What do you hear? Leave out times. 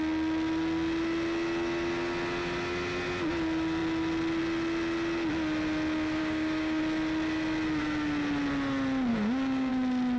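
Sport motorcycle engine running hard at high revs, heard from an onboard camera with wind rush over it.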